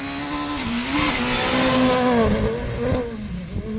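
Rally car engine revving hard as the car comes close and passes, loudest about two seconds in. The engine pitch rises and dips with throttle and gear changes, then falls as the car goes away.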